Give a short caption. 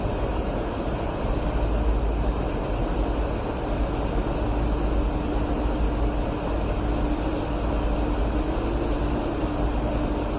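Steady loud rumble of air and engine noise inside an aerial refueling tanker's boom operator station, heaviest in the deep bass.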